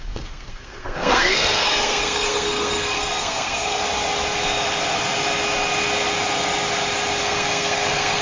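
Kobalt electric leaf blower spinning up with a rising whine about a second in, then running steadily at full speed as it blows air through a corrugated drain pipe to flush it out.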